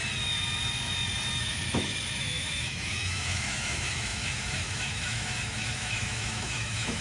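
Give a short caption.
Small electric motors and gears of a tracked hobby robot whirring as it drives and works its arm, with scattered clicks.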